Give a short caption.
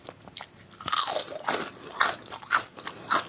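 Close-miked eating sounds of rice and dal eaten by hand: wet chewing and lip smacking, with irregular crunches and bites.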